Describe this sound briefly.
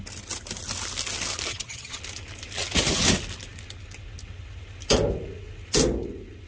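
Rubbish being rummaged through in a dumpster: plastic bags and cardboard boxes crinkling and rustling as they are shoved about, with irregular cracks and knocks. A steady low hum runs underneath.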